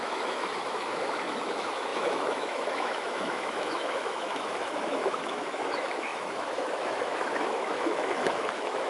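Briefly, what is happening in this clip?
Shallow mountain river, the Azusa River, babbling over a gravel bed: a faint, steady rush of running water.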